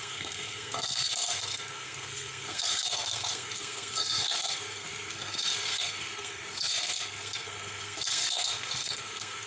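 Hands tossing and squeezing cut barhar pieces with raw spice masala and mustard oil in a stainless-steel bowl, in repeated bursts about every second and a half. The fruit pieces rattle against the steel and glass bangles on the wrists clink.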